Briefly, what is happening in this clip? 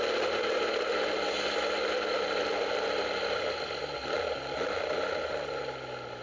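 Snowmobile engine heard close from the hood while riding, its revs rising and falling with the throttle.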